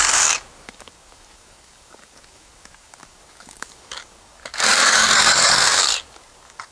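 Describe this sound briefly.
Ryobi One+ HP compact cordless reciprocating saw cutting through tree branches in four runs.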